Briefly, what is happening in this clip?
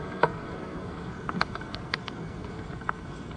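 Raindrops tapping in scattered, irregular sharp ticks, over the low, steady running of a pickup truck reversing a boat trailer down a ramp.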